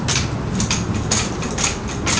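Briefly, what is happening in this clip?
Rifle spun overhead in one hand.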